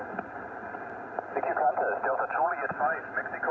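Single-sideband shortwave reception on the 40 m band: narrow, hissy receiver audio with a distant station's voice coming through the band noise, clearer in the second half.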